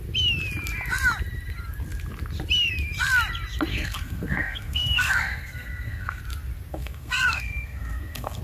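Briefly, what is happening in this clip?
Wooden ladle stirring in a clay pot of soup.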